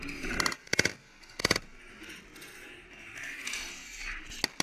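Shotgun blasts from hunters in a blind: three loud shots in quick succession within the first two seconds, then two short sharp cracks near the end.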